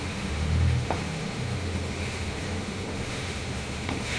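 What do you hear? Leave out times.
Colocasia leaf pieces being stirred with a spatula into hot oil and onion masala in a kadhai, frying with a steady sizzle. A few short taps of the spatula against the pan sound through it.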